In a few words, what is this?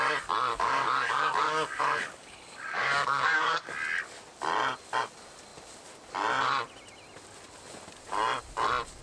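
goose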